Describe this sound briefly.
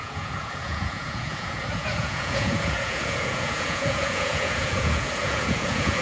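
Hamburg U-Bahn train on the U1 line approaching and running beneath a footbridge.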